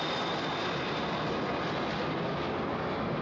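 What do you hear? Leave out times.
Boeing 747-400F freighter's four jet engines at takeoff thrust as it climbs out past and away.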